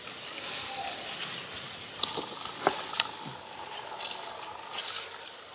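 Dry leaf litter rustling and crackling faintly, with scattered sharp clicks, the sharpest about halfway through.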